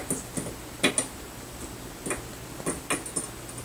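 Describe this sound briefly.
A cat's claws and teeth clicking and tapping against a thin metal rod as it paws and bites at it: about a dozen light, irregular clicks, a few sharper than the rest.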